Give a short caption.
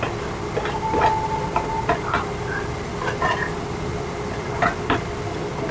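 Corn kernels being cut off the cob with a knife into a small pot, heard as irregular light clicks and taps.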